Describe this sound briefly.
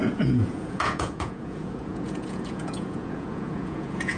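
Eggs being cracked into a stainless steel mixing bowl: a few sharp taps and cracks of eggshell against the metal, scattered through.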